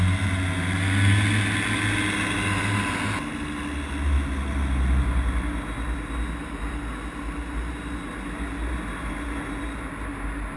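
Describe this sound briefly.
Paramotor engine and propeller running in flight.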